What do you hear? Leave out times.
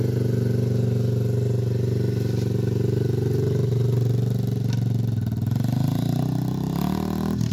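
TaoTao DB17 125cc pit bike's single-cylinder four-stroke engine idling steadily.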